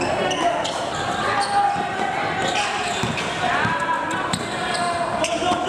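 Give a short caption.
Live basketball game sound in a large gym: the ball bouncing on the court under voices of players and spectators shouting.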